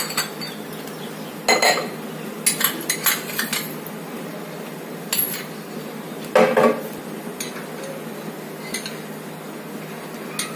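Steel spoons clinking against small glass bowls and steel cookware as ingredients are handled: scattered short clinks, the loudest about six seconds in.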